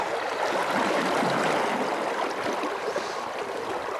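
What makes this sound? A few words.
river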